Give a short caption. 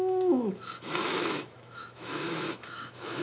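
House cat's angry territorial howl at a rival cat outside the window.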